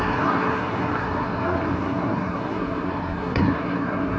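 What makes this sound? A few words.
fireworks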